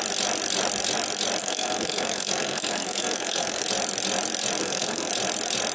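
A bicycle rolling along pavement: a steady hiss with a light rattling tick repeating about four or five times a second.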